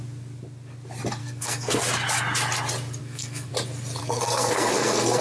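Cardboard box being emptied and rummaged through: papery rustling of the packing material and light knocks of small items, growing to louder rustling near the end. A steady low hum runs underneath.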